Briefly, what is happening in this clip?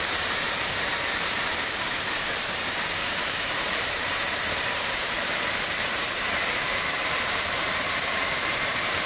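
Rolls-Royce Conway turbofan engines of a Handley Page Victor K2 running on the ground: a loud, steady rush of jet noise with a constant high compressor whine over it.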